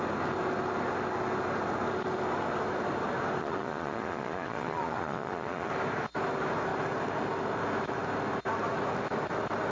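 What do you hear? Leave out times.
Vehicle engine running steadily under way, heard from on board, with a constant steady tone over the engine noise.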